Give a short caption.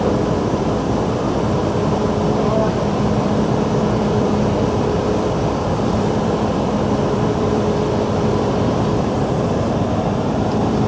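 The paddle-wheel cruise ship Michigan under way, heard from its open deck: a steady low machinery hum with a few constant tones over an even wash of noise.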